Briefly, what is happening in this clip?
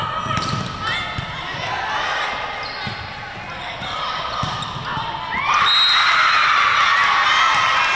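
Indoor volleyball play in a large, mostly empty arena: players shouting short calls to each other, with the ball being hit and bouncing on the court.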